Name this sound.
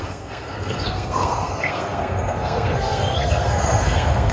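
birds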